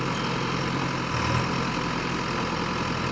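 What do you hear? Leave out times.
JCB 3DX backhoe loader's diesel engine running steadily as the backhoe arm digs soil, with a few brief sharp knocks.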